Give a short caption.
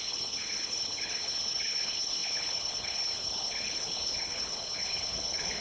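Tropical forest insect chorus.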